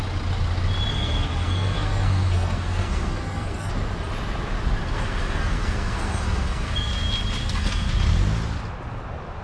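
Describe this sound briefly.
Steady low rumble of a motor vehicle, with short high-pitched tones coming and going.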